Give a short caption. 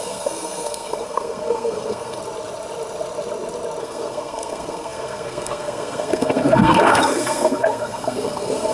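Scuba diver breathing out through a regulator underwater.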